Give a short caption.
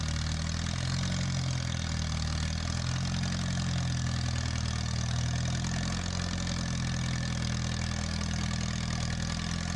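1952 Farmall Cub's four-cylinder flathead engine running steadily at low speed.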